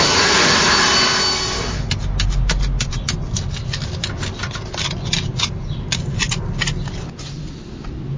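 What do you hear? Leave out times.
Cordless battery leaf blower running steadily at full blast with a high whine, blowing debris off the truck.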